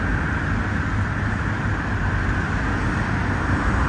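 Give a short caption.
Street traffic noise.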